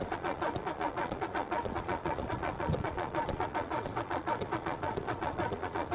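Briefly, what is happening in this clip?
Peugeot saloon's diesel engine idling steadily with an even, rapid clatter just after a cold start, its exhaust blowing smoke.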